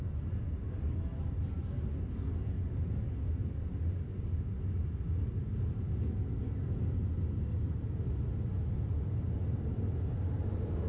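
Brightline passenger train, hauled by a Siemens Charger diesel-electric locomotive, moving past the platform with a steady, loud, deep rumble.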